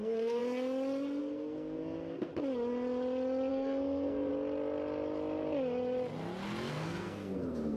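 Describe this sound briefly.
Nissan GT-R R35's twin-turbo V6 under full-throttle acceleration from a launch, its pitch climbing through the gears.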